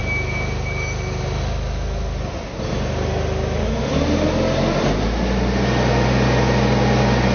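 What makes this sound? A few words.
forklift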